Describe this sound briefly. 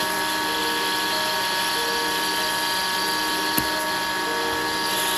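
Hot air gun blowing onto a key fob circuit board to heat and desolder a chip.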